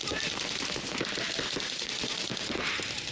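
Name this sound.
paintball marker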